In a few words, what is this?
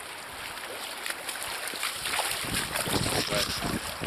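river water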